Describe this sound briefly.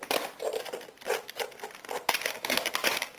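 Scissors snipping and crunching into a stiff clear plastic model-train display box, with the plastic crackling and crinkling as hands bend and work the packaging.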